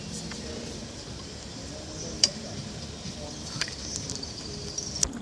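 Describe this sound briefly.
Glass parts of a Hario siphon coffee brewer clinking and knocking as they are handled and taken apart.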